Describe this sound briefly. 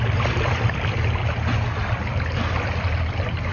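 Steady rush of water along a Bavaria 36 sailing yacht's hull while under way, over a low steady hum.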